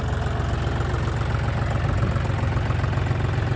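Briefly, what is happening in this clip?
John Deere 5050D tractor's three-cylinder diesel engine running steadily at idle, heard close to the engine bay.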